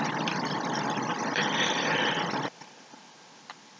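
Steady background room noise (a faint hiss) with one light click about one and a half seconds in, cutting off suddenly to near silence about two-thirds of the way through.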